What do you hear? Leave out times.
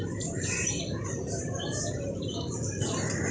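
Shredded potatoes sizzling steadily in hot oil in a frying pan. Small birds chirp repeatedly in the background.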